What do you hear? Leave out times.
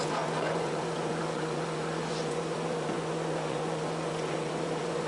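Chef's knife cutting raw chicken on a plastic cutting board.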